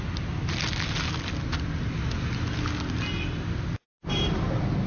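Plastic packaging crinkling and rustling as bagged toy guns are handled, over a steady low rumble. The sound drops out for a split second about four seconds in.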